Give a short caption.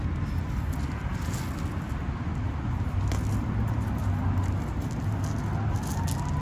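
Hand trowel scraping and clicking through crushed lava rock and soil while Bermuda grass is dug out by the roots, with sharp clicks most frequent in the first part.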